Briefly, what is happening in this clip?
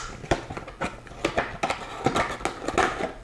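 Cardboard hobby box of trading-card packs being opened and handled by hand.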